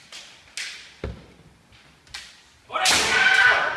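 Kendo bout: a few sharp clacks of bamboo shinai and a heavy stamp of a bare foot on the wooden floor, then from about three seconds in, a loud drawn-out kiai shout.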